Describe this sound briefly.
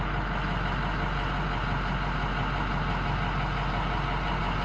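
2008 International MXT's VT365 6.0-litre turbo-diesel V8 idling steadily, heard from inside the cab.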